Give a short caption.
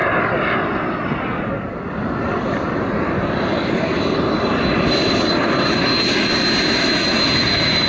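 Radio-controlled model jet engines.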